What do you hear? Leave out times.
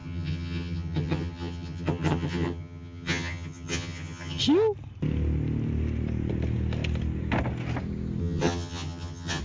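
BMX bikes on concrete: a low rolling rumble broken by many sharp clattering knocks as bikes land and drop to the ground, with voices now and then.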